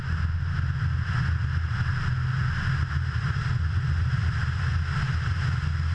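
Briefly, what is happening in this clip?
A V1600-class jokkis car's engine heard onboard, pulling steadily as the car drives the ice track.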